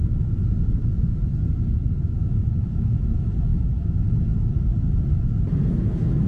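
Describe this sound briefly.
Steady rumble of jet engines and rushing air inside a Boeing 777 cabin in flight.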